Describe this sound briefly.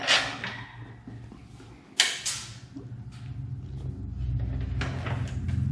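Scattered clicks and knocks as a Toyota Tacoma grille and its small fasteners are handled on a workbench.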